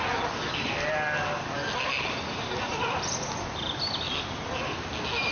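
A flock of flamingos calling, many short nasal honks overlapping one another.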